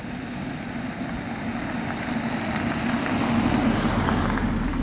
Sound effects > Vehicles
Car passing by at moderate speed (30-50 kph zone) with studded tires on a wet asphalt road. Recorded in Tampere, Finland, in December 2025 in a wet weather with mild wind. May contain slight background noises from wind, my clothes and surrounding city. Recorded using a Samsung Galaxy A52s 5G. Recorded for a university course project.
asphalt-road, car, moderate-speed, passing-by, studded-tires, wet-road